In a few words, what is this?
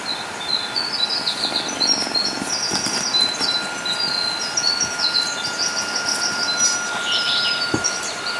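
songbird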